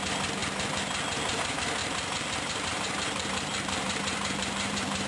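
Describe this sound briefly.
Diesel engines idling and running steadily, from a Sany SR150C hydraulic rotary piling rig and a small stationary engine unit.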